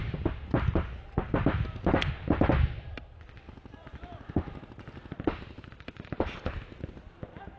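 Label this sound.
paintball marker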